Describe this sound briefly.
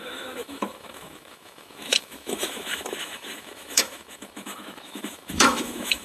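Scattered metallic clicks and clinks of a socket, universal joint and ratchet being worked onto a bolt in a tight space.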